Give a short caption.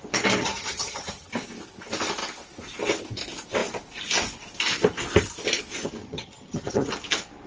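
Cardboard box and plastic wrapping being handled and cut open: irregular crinkling, rustling and scraping, with several louder bursts of crackle.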